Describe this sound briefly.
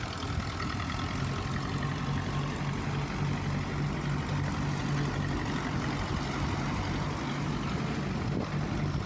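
Tractor engines running steadily while ploughing.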